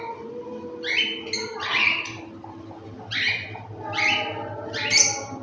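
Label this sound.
parrot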